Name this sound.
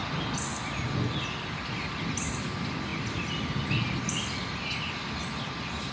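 thunder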